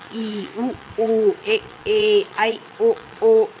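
Speech only: a voice reciting Tamil vowel sounds one at a time, each syllable held briefly on a nearly level pitch, with short pauses between them.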